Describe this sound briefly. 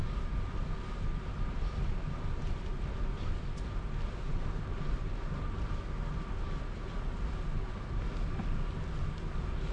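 Wind buffeting the microphone over the steady rumble of a bicycle rolling along a trail.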